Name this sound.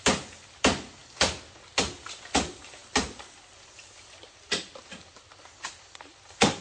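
chopping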